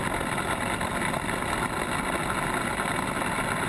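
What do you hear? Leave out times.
Polaris RZR side-by-side driving over a dirt and gravel track, heard from its bumper: a loud, steady din of engine and tyre noise.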